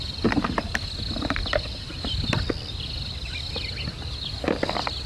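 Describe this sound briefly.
Insects trilling in a steady, rapidly pulsing high chorus, with scattered sharp crackles and clicks from a lioness biting and pawing a plastic bottle.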